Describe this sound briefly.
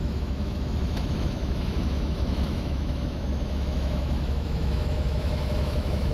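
Steady road noise inside a moving vehicle at highway speed.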